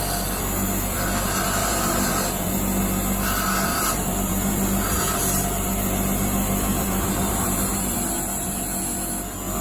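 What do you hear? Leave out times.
Bench grinder's motor running steadily with a wire wheel, as a cast aluminium piece is pressed against the spinning wire brush to clean and polish it, giving a few short scratchy brushing passes.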